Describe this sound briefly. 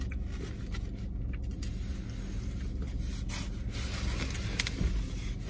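Close-up chewing of chicken wings.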